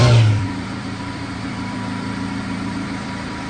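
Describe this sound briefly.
Subaru Sambar kei truck's small engine pulling past.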